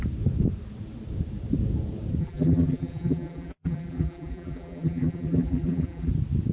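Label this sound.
lawn mower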